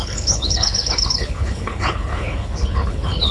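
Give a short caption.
Small songbirds singing.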